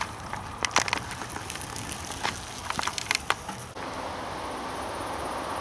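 Dry twigs and leaf litter crackling and snapping in quick irregular clicks, as from footsteps or handling on the forest floor. After an abrupt change about three and a half seconds in, a steady high chirring of insects takes over.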